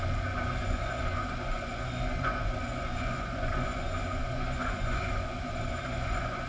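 Sawmill lumber line running steadily: the drone of chain conveyors and machinery carrying fence boards, with a few faint knocks along the way.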